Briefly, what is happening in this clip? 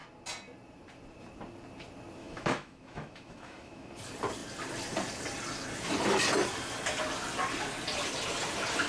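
Pots and pans clattering, with a sharp knock.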